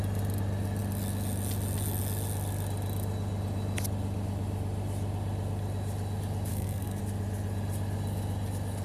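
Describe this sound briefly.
Fishing boat's engine running steadily, a constant low hum with no change in pitch.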